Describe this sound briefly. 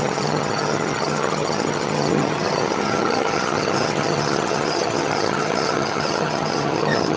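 Crickets chirping in a steady pulsing rhythm over a low, steady hum of traffic.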